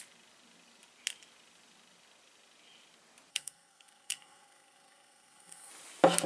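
A small neodymium magnet hanging on a strip clicking lightly against a hand-held stone as it is drawn to it: about five sharp clicks, two of them close together. Near the end comes a louder knock with some rustling from handling.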